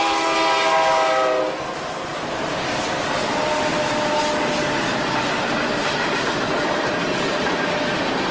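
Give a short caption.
BNSF diesel locomotive's air horn sounding a series of long and short blasts as the coal train approaches.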